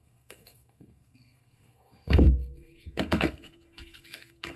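A box set down on a wooden table with a thunk about two seconds in. It is followed by a few knocks and clatters as the box is opened and scissors are taken out, with a faint steady tone under the second half.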